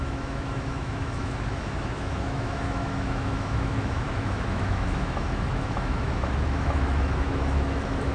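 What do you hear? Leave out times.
Steady outdoor background noise: a constant low rumble with a faint steady hum and faint, evenly spaced high ticking.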